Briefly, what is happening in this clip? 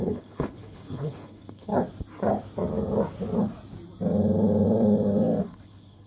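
Mastiff-cross dog growling and grumbling in several low vocal bursts.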